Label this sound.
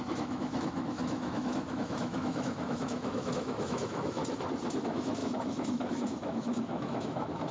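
steam train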